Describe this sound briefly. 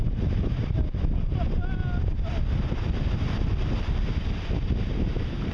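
Wind buffeting the microphone over the steady wash of small ocean waves breaking and running up the beach. The noise is loud and heaviest in the low end.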